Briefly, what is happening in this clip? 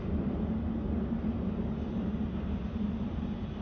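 Dubai Tram running, heard from inside the car: a steady rumble of wheels on rail.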